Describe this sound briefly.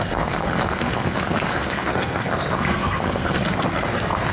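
Water boiling hard in a metal pot with cut banana pieces: a steady bubbling with many small pops.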